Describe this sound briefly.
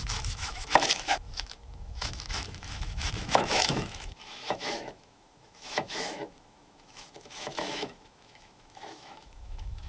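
A run of knocks, clicks and rubbing from camp-kitchen prep.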